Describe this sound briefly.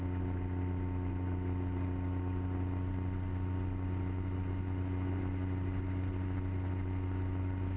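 Ultralight aircraft's engine and propeller running at a steady high power through the takeoff roll and climb-out: a constant, unchanging drone.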